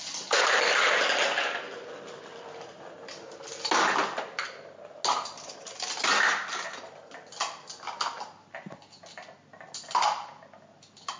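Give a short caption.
Hard plastic stacking cups clattering as a cockatoo knocks them over and tosses them about.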